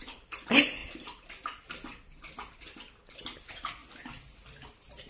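A beagle lapping water from a steel bowl: a quick run of wet laps with small clinks against the metal, and one louder clank about half a second in.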